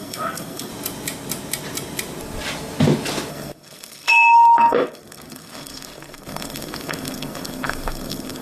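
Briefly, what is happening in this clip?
Kitchen pot sounds: a quick run of light ticks.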